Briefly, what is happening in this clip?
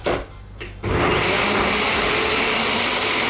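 Nutribullet blender: the plastic cup knocks and clicks as it is seated on the base.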